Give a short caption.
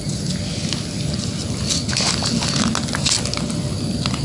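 Scattered soft crackles and clicks of pomelo pulp and peel being pulled apart and handled.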